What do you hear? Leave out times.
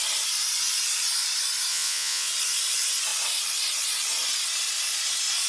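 Air Shine Pro compressed-air wash wand spraying rinse water onto a mini bike: a steady, loud hiss of air and water.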